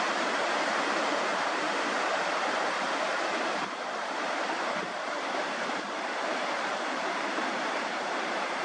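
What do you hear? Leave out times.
Fast river water rushing over rocks and down a small stepped cascade, a loud, steady rush.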